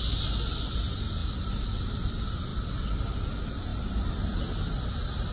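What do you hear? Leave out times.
Brood X periodical cicadas in a steady, high-pitched, unbroken chorus from the trees, with a fainter lower-pitched drone under it. A low rumble of wind on the microphone runs beneath.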